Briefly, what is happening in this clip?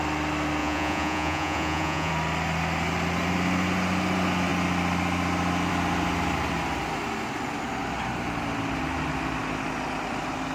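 Diesel engines of a Tata Hitachi 200 excavator and Tata tipper trucks running at a dig site.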